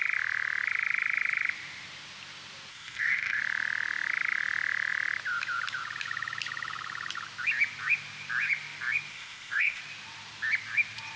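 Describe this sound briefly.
An unidentified animal call, which the uploader offers as a mystery bird.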